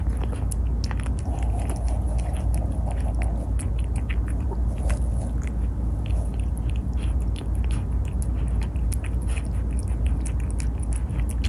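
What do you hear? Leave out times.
Domestic cat eating wet canned cat food, chewing and licking with many small, quick wet clicks, over a steady low hum.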